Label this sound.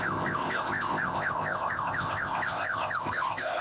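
police siren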